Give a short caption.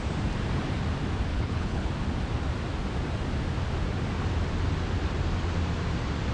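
A fast river running high with spring run-off.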